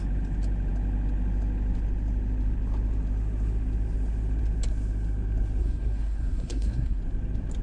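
Iveco Daily truck under way, its engine and road noise a steady low rumble inside the cab, with a few light clicks and rattles at irregular moments.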